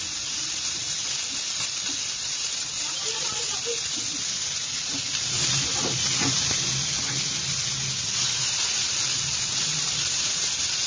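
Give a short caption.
Homemade longganisa sausages and garlic cloves sizzling in oil in a frying pan, a steady hiss.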